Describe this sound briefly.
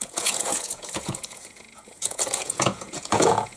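Crinkling and tearing of red liner double-sided tape and its backing as a strip is pulled off and pressed onto cardstock, in a few short bursts.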